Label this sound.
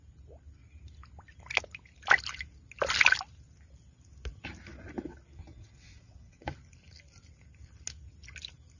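water splashing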